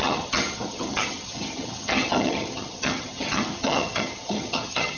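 Steel ladle scraping and clinking against a metal frying pan as food is stirred, about two strokes a second at an uneven pace, over the steady sizzle of frying on a gas burner.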